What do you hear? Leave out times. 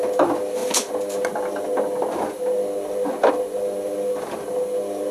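Hoover Optima OPH714D front-loading washing machine on its wash phase: the drum motor hums steadily as the drum tumbles the load.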